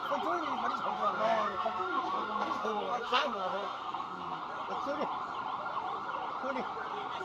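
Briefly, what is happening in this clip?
A siren-like wail warbling rapidly up and down in pitch, steady throughout, with faint voices underneath.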